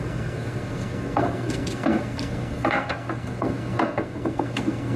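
Screwdriver clicking and scraping against the plastic underside of a keyboard case as screws are worked loose: a string of short, sharp clicks and taps, spaced irregularly, over a steady low hum.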